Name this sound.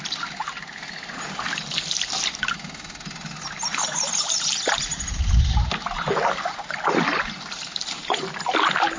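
water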